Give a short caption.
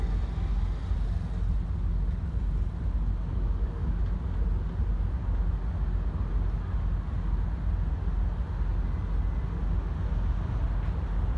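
Steady low rumble of road traffic, cars and trucks passing on the bridge.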